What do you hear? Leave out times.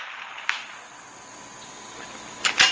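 CZ 457 .22 LR bolt-action rifle being cycled.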